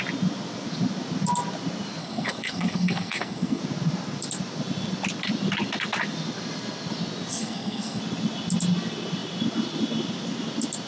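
Computer keyboard typing in two short runs of keystrokes, about two and a half and four and a half seconds in, with a few single mouse clicks scattered among them.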